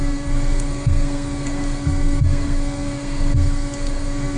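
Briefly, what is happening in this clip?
A few sharp computer-mouse clicks and soft low knocks from handling the mouse on the desk.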